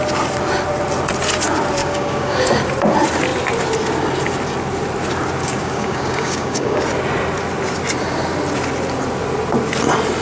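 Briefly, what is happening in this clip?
Scattered light clicks, taps and rustling from gloved hands handling the ABS wheel-speed sensor wire and snapping it into its plastic retaining clips on the steering knuckle.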